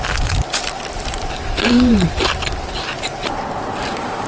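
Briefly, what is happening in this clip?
Crispy fried chicken being pulled apart and eaten by gloved hands.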